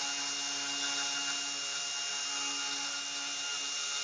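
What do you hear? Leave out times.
CNC 3018 desktop router engraving laminate flooring: its spindle motor runs with a steady high whine while the conical engraving bit cuts. A lower stepper-motor tone comes and goes as the axes move.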